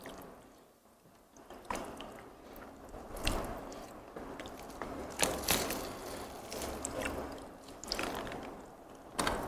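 Fingers picking through rice and tearing crispy fried chicken, with small crackles and wet squishing. Near the end, a louder mouthful being bitten and chewed.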